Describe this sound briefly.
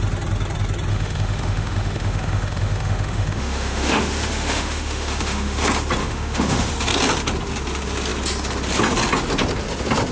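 Heavy diesel earth-moving machinery running with a steady low drone.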